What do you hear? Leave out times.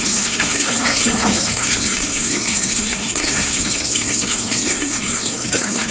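Cooking oil poured into a hot steel kadai over whole bay leaves and spices, sizzling.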